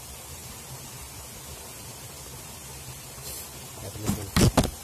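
A steady rushing background, then a quick cluster of three or four loud knocks about four seconds in: hands and fishing tackle handled right up against the microphone as the line is readied for another cast.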